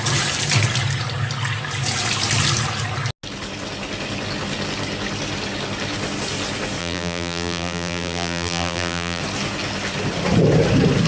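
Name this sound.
faucet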